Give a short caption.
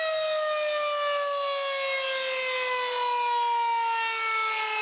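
Federal Signal 2001-SRNB rotating electromechanical siren sounding its monthly test, a single wailing tone.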